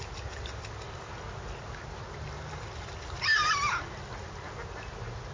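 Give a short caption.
Mallard ducks calling.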